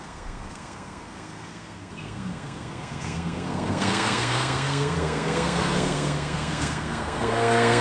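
Airbus A320neo jet engines spooling up for takeoff. Rising engine tones come in about two seconds in, with a roar that builds steadily and is loudest near the end.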